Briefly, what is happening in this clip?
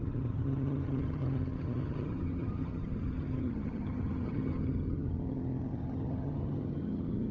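BMW R1250GS Adventure's boxer-twin engine running under way.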